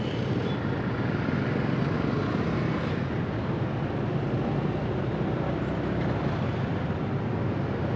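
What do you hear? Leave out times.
Steady street traffic noise: a continuous low rumble of engines and tyres.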